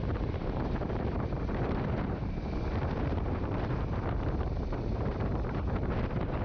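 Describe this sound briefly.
Strong wind blowing across the microphone, loud and gusting.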